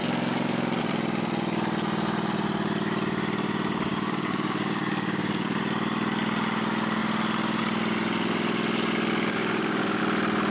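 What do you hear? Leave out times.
Riding lawn mower's engine running under load as the mower churns through a mud bog, its pitch rising and falling with the throttle.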